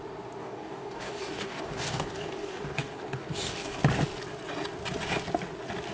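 Cardboard egg-crate flats in a dubia roach bin rustling and scraping as they are handled. An irregular dry crackle starts about a second in and is loudest around three and a half seconds in, over a steady low hum.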